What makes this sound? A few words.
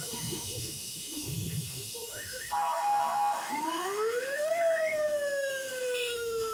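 griddle sizzle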